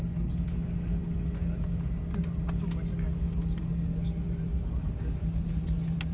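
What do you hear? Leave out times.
An airliner's jet engines running at taxi power, heard from inside the cabin: a steady low rumble with a constant hum, and a few faint clicks and rattles.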